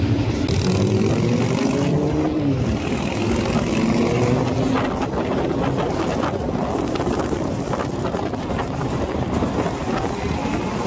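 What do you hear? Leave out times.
Engines of a large column of motorcycles riding together, heard from one of the bikes, with wind rushing over the microphone.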